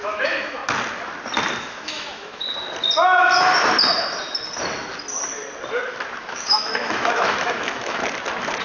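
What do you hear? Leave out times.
Basketball bouncing on a sports-hall floor with repeated knocks, sneakers squeaking and players calling out, echoing in the hall.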